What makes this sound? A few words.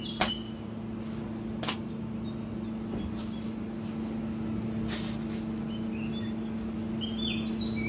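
room hum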